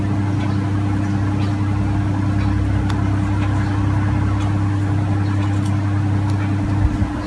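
A steady low hum, with faint light ticks now and then.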